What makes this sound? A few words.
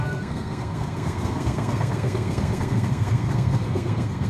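streetcar bell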